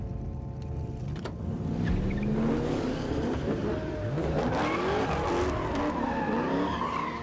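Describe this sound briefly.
Classic Ford Mustang doing a burnout.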